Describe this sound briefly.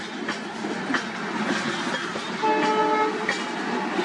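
LHB passenger coaches rolling past on the track: a steady rumble with wheels clicking over the rail joints throughout.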